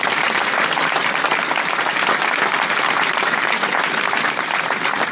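Audience applauding: many hands clapping at once, at a steady level.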